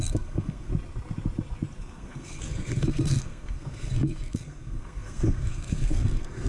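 Wind buffeting the microphone as a low, uneven rumble, while a spinning reel is cranked to bring in a hooked bass, with light rod-and-reel handling noise.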